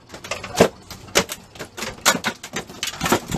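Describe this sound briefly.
Irregular sharp knocks and slaps: a freshly landed bull mahi-mahi thrashing against a boat's fiberglass cockpit floor while pinned with a gaff.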